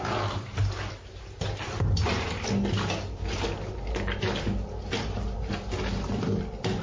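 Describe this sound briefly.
Rubber boots stamping on and grinding lettuce and other food on the floor of a bathtub: a dense, irregular run of wet squelches, squishes and crunches.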